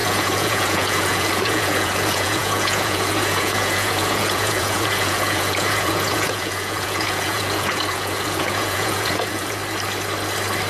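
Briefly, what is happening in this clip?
Aquarium water bubbling and trickling steadily around the pleco eggs, with small ticks and a steady low hum underneath.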